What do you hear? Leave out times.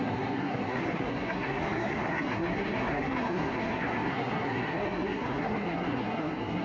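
Mixed freight train cars rolling past on the rails.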